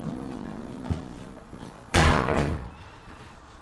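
Interior door being opened: a light click about a second in, then a louder knock about two seconds in as the door swings open.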